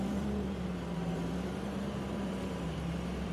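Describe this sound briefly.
Linde H160D heavy diesel forklift's engine idling steadily, a low hum that wavers slightly in pitch.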